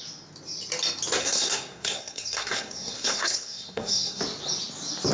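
Footsteps crunching over debris and broken material on a floor, a quick irregular run of sharp cracks and scrapes.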